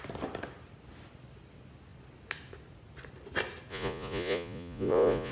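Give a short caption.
Green glitter slime being squeezed and pulled out of a soft clear plastic container, the plastic crinkling and the sticky slime giving irregular crackles and pops.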